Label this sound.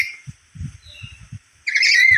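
parrot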